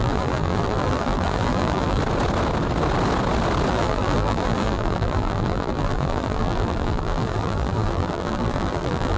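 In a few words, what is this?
car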